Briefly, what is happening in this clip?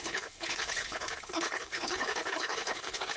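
Equine dental hand float rasping back and forth over a horse's molars: fast, continuous scraping strokes of metal file on tooth.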